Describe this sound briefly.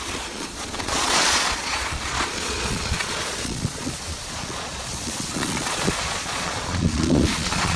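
Wind buffeting the microphone while riding down a snow slope, over a steady hiss and scrape of sliding on snow.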